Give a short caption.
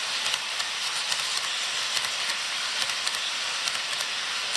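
HO scale model freight train rolling on the track: a steady hiss of small metal wheels on rail.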